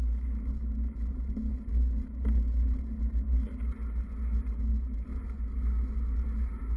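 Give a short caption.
Steady low rumble of wind buffeting the microphone of a camera moving along a dirt trail, with a constant hum underneath and a few brief knocks.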